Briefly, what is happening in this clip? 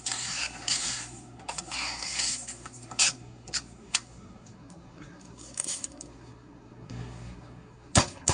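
A metal spoon scrapes and stirs dry semolina in a steel pot.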